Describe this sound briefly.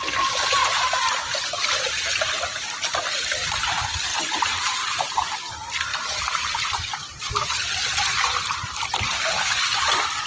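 Steady rush of running and splashing water, with small irregular splashes, and faint distant voices.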